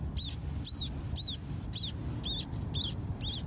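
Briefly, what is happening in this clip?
Baby field mice squeaking.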